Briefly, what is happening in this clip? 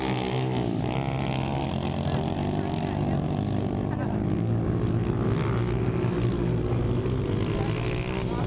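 Pit bike engines revving as the bikes race on a dirt track. Their pitch climbs and drops again and again as the riders work the throttle.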